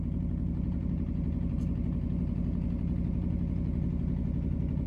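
Fishing boat's engine running steadily at an even speed, a constant low hum with no change in pitch.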